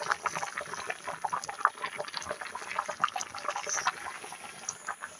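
Pot of rice boiling, with rapid irregular bubbling and popping.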